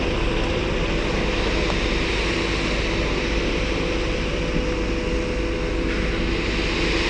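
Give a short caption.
Scania R730's V8 diesel engine running steadily.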